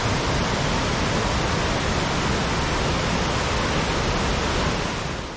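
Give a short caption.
Steady rush of a waterfall in full monsoon flow, falling water crashing without a break.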